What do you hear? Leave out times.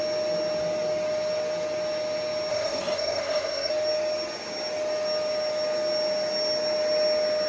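Canister vacuum cleaner running steadily, with a steady whine over its rushing air.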